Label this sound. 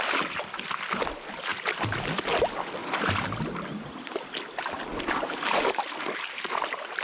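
kayak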